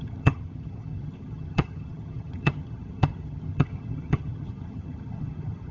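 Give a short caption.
A basketball bouncing on a hard outdoor court: six sharp bounces.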